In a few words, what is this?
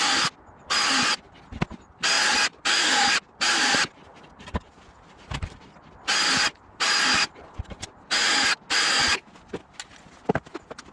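cordless drill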